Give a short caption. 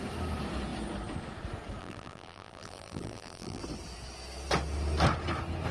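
Snow-plow vehicle working in reverse.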